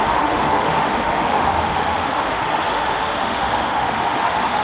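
Steady hum of road traffic on the course below, with no single vehicle standing out.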